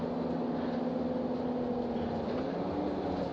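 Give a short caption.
Optare Solo bus's diesel engine running steadily under way, heard from the rear of the saloon near the engine.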